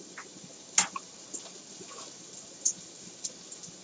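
Corn tortilla strips frying in hot vegetable oil in a skillet: a faint steady sizzle with irregular sharp pops and crackles, the loudest about a second in.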